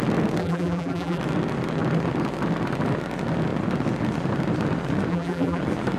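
Falcon 9 rocket's first-stage engines in powered ascent: a steady, dense rumble.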